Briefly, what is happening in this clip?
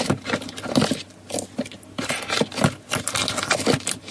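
Photocards and plastic binder sleeves being handled: a steady run of soft crinkles, taps and clicks.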